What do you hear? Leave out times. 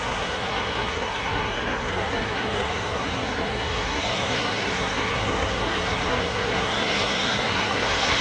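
Boeing 737 MAX 8's CFM LEAP-1B turbofan engines running.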